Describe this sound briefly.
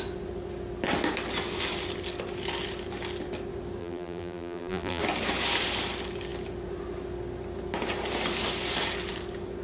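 Metal tablespoon scooping Epsom salt out of a plastic bag and tipping it into a glass measuring cup, again and again.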